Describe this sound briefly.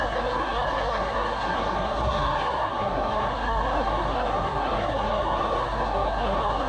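Old Mercedes-Benz Vito diesel van engine being started.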